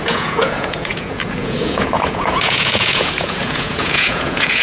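Airsoft rifle firing a short full-auto burst of rapid clicks, about 15 shots a second, halfway through, among scattered single shots, with two louder sharp cracks near the end.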